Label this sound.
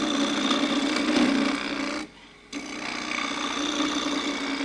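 wood lathe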